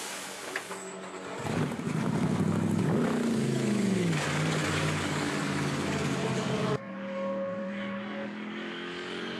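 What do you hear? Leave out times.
GT race car engines at full throttle, in a series of short shots.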